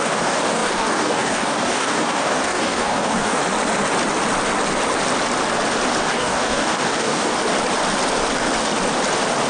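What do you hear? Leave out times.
Small mountain creek running over rocks and around fallen logs: a steady rush of water.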